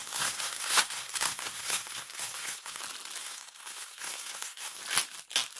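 Clear plastic bags crinkling and rustling as hands handle a bundle of bagged diamond painting drills, with sharper crackles about a second in and near the end.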